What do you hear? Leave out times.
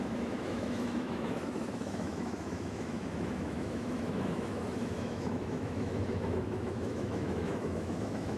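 Double-stack container freight cars rolling past at track speed: a steady rumble of steel wheels on rail with a continual clickety-clack of wheel clicks.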